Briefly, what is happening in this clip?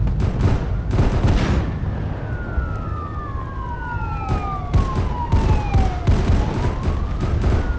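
Rapid gunfire, many shots in quick succession.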